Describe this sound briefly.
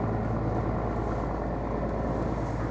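Ice-breaking tug's engine running steadily with a low hum, over a rough churning noise as the hull pushes through broken river ice.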